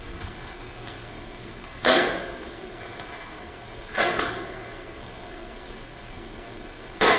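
Airsoft gun shots: a single sharp crack about one and a half seconds in, a softer one about two seconds later, then a quick burst of about four near the end.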